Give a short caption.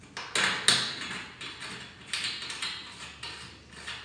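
Threaded rod being screwed by hand into a steel bed frame: irregular light metallic clicks and short scrapes as the threads turn in the hole.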